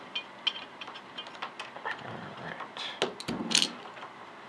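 Scattered light clicks and clinks of small metal airsoft gearbox parts being handled and set down, with a cluster of louder clicks about three to four seconds in.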